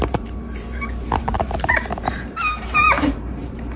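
Woven vinyl placemats being handled and pushed into a wooden cabinet, rustling and tapping. About two-thirds of the way in come two short, high-pitched squeaky calls.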